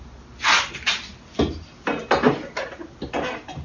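A series of light knocks and short scrapes as a story stick is set down and slid against a cherry wood bench base at several points, checking its height.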